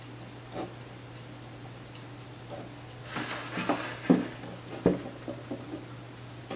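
Soldering iron being lifted off a 3D-printed part and set down: a cluster of rustles and sharp knocks about three and a half to five and a half seconds in, then a few light clicks, over a faint steady low hum.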